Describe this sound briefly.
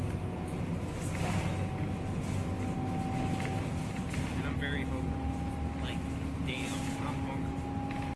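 City bus running, heard super loud from inside the passenger cabin.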